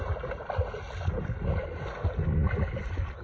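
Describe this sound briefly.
Lake water splashing and lapping under a low rumble of wind on the microphone.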